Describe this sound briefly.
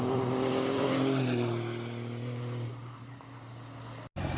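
Straight-piped 5.9 Cummins inline-six diesel in a manual pickup pulling hard several times, its pitch climbing through each gear and dropping at the shifts, with a high whistle rising along with the engine. The pulls are separate takes broken by sudden cuts.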